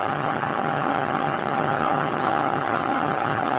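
Steady room noise: an even, constant hiss with a faint steady tone running through it, and no distinct events.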